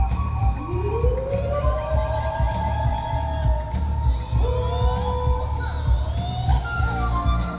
Xinyi District, Taipei City - Street performances
4 November, ~14:00